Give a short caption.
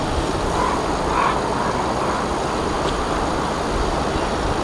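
Steady outdoor background noise.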